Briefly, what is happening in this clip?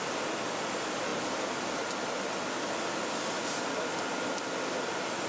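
Steady rushing hiss of factory machinery and air flow on a production line, with a faint steady whine running under it.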